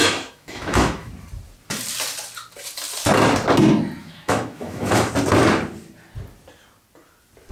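A stainless steel pot with its lid set down on the stove with a sharp clank, then a fridge-freezer door and its plastic freezer drawer opened, with plastic food containers knocking and rustling as they are taken out. A heavy thump near the end as the freezer door shuts.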